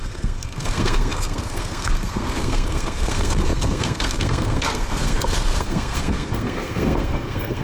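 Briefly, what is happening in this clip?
KTM enduro dirt bike ridden slowly over rough forest singletrack: the engine running at low revs under a run of uneven knocks and rattles from the bike going over rocks and roots.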